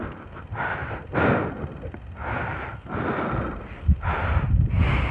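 A person breathing close to the microphone, a rhythmic series of breaths in and out, roughly one breath sound a second.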